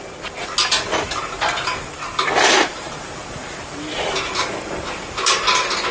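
Irregular metal knocks and clanks from work on a steel structure, with a louder, short clattering burst about two and a half seconds in and another sharp clank near the end.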